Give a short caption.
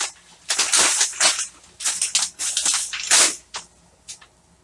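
Hand wiping and scrubbing of a grow tent's reflective floor liner with a vinegar-and-water cleaner.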